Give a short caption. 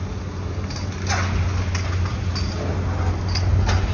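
Skis sliding over packed snow.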